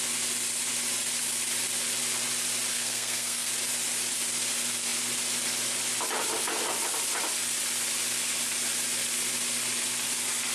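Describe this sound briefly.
Mixed mushrooms and vegetables sizzling steadily in a frying pan, with a little water added to the pan to steam them.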